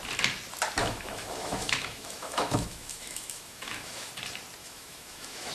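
Scattered light clicks and taps of toy noodle sticks being laid across a small plastic game bowl and dropped onto a plastic tablecloth, with soft rustling between them.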